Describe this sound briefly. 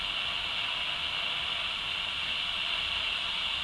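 Cheap walkie-talkie's superregenerative receiver hissing steadily through its small speaker, with no voice coming through. The hiss sits high in pitch.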